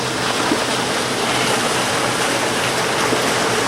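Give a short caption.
Steady rushing noise of river water and wind at the waterside, with a faint low steady hum underneath.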